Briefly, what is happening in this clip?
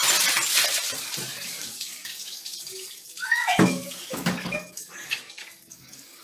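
A bucket of ice water poured over a man's head.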